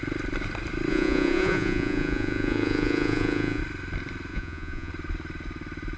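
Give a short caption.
Kawasaki KLX250 dirt bike's single-cylinder four-stroke engine being ridden over a rocky trail.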